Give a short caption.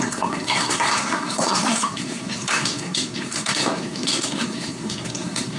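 Husky puppy splashing and drinking at a pet water fountain.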